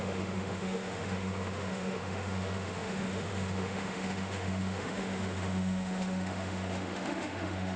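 Kubota DC70 combine harvester running steadily under load while cutting and threshing rice: a constant engine hum with the rush and rattle of the threshing machinery.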